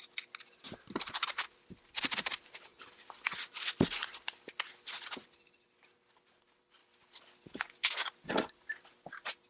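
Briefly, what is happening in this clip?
Disassembled steel parts of an antique brace-wrench multi-tool being wiped with a cloth rag and set down, with irregular clinks and rubbing.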